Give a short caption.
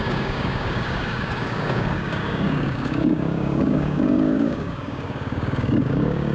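Enduro dirt bike engine heard on board while riding a dirt trail, its revs repeatedly rising and falling as the throttle is opened and closed through the gears.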